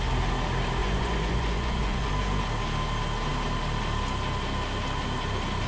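Vertical milling machine running steadily as its spindle drives a drill bit down through steel bracket plate: a constant low motor hum with a thin steady whine over the noise of the cut.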